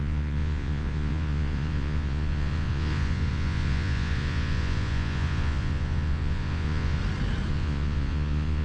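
Motorcycle engine running at low speed while filtering through slow, heavy traffic, a steady low rumble with the noise of surrounding cars.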